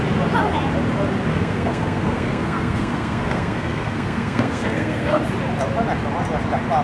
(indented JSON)
{
  "title": "Ln., Sec., Zhongshan Rd., Zhonghe Dist. - Children Playground",
  "date": "2012-02-14 17:16:00",
  "description": "Children Playground, Sitting in the river, Traffic Sound\nSony Hi-MD MZ-RH1 +Sony ECM-MS907",
  "latitude": "25.01",
  "longitude": "121.51",
  "altitude": "15",
  "timezone": "Asia/Taipei"
}